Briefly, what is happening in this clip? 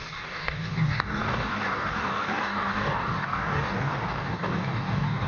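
A Plarail toy Duck engine's small motor whirring as it pushes a string of wooden Thomas & Friends engines, their wheels rattling along blue plastic Plarail track.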